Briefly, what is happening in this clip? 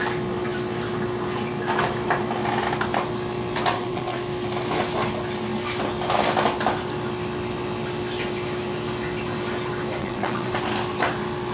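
Aquarium water circulating.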